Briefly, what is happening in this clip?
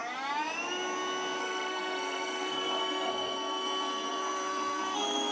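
DeWalt cordless battery-powered inflator pumping up an air mattress.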